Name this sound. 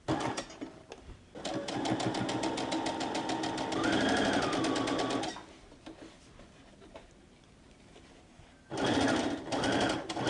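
sewing machine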